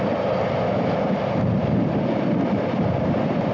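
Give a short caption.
Recorded diesel engine sound for a model Monighan 10W dragline, running steadily with a deep, even drone.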